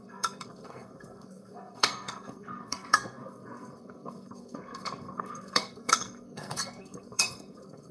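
A utensil clinking against a pot as soap is worked during rebatching: a handful of sharp, irregular clinks over a faint steady hum.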